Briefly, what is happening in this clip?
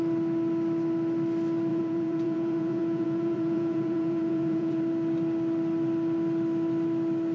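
Loud steady hum inside the cabin of an Airbus A330-200 climbing after takeoff: one unwavering tone with fainter overtones over the rush of engine and airflow noise.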